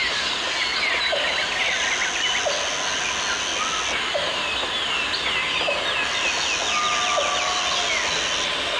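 A chorus of many birds chirping and calling over one another in quick, falling notes. A steady high-pitched buzz comes in twice, each time for about two seconds.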